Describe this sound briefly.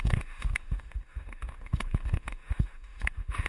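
Downhill mountain bike at speed over a rocky, rooty trail, heard from a helmet camera: a dense, unbroken rattle and rumble of the bike and tyres.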